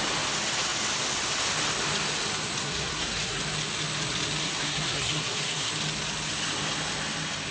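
Brush sanding machine for wood doors running, its rotating sanding brushes and drive motors giving a steady whirring noise with a low hum and a thin high whine.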